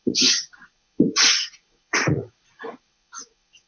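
Felt-tip marker drawn across a paper drawing pad in about five short strokes, each under half a second, the first three louder than the last two.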